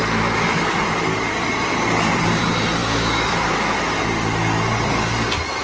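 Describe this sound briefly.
Dyson Ball Animal upright vacuum cleaner running steadily on a rug, with a thin high whine over its motor noise. Its lower hum swells and fades as it is pushed back and forth.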